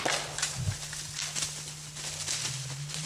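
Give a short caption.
A bow shot at a black bear.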